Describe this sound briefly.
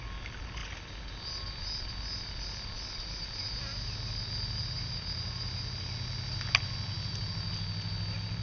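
Outdoor lakeside ambience.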